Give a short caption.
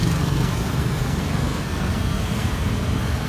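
Steady low rumble of street traffic.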